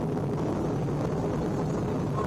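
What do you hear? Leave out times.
Steady cabin noise inside an Airbus A320 airliner in flight.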